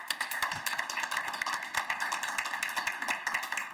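Audience applauding: many hands clapping, starting suddenly and dying away near the end.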